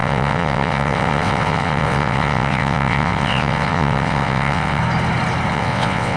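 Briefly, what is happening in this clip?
Unimog engine running steadily under load while it pulls a hay tedder, with the tedder's rotating tines clattering over the cut grass.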